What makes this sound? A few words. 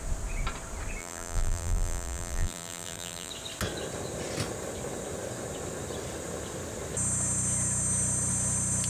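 insects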